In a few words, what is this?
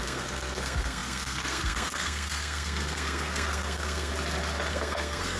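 frying oil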